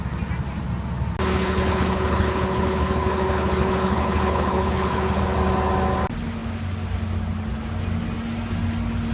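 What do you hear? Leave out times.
Steady hum of idling vehicle engines with faint voices in the background.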